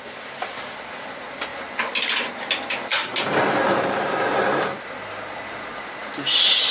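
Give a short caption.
Metal tongs clinking and scraping against a steel paella pan as dry fideo noodles are stir-fried in olive oil, in uneven bursts of clatter.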